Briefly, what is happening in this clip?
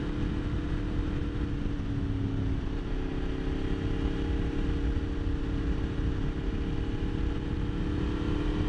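Yamaha MT-10's crossplane inline-four through an Akrapovic exhaust, running at steady revs while riding with small throttle changes.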